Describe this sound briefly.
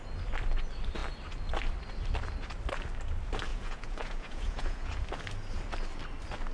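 Footsteps crunching on a gravel path at a steady walking pace.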